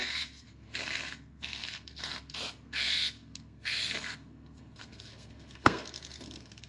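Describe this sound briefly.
A run of about nine short squirts from an aerosol spray can.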